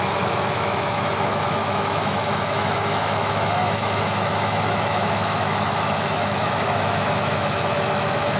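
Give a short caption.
Wheat threshing machine running steadily: a continuous mechanical drone with a constant low hum that holds level throughout.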